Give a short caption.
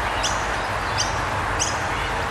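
Outdoor background sound.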